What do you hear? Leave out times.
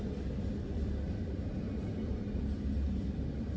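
Norfolk Southern double-stack container train rolling past: a steady rumble of steel wheels on rail from the passing well cars.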